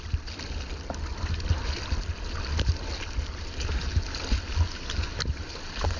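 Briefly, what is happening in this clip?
Seawater sloshing and splashing around a surfboard's nose as the board is paddled, heard close on a nose-mounted camera, with a low rumble and a few sharp spatters.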